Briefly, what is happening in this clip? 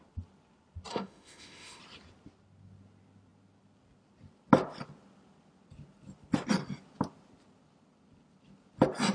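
Chef's knife slicing sausages on a wooden cutting board: irregular knocks as the blade hits the board, some in quick runs, with the rub of the blade through the meat.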